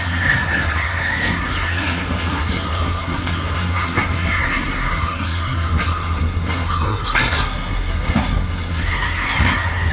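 Gamecocks crowing, once near the start and again near the end, over a steady low rumble and a thin steady high tone that stops about seven and a half seconds in.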